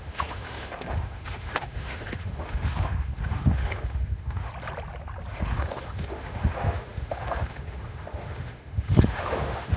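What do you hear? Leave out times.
Gusty wind rumbling on the microphone, with small waves lapping and splashing over shallow reef rock.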